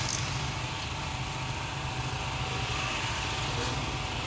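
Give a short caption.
A steady low engine-like hum over a constant street background, with no clear starts or stops.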